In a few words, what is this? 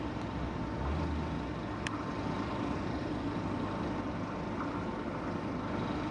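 train wheels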